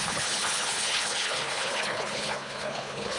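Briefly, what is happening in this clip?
Radio-controlled model jet flying a pass overhead.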